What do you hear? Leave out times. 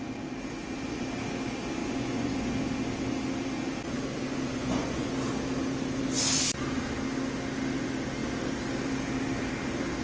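Steady hum of workshop machinery.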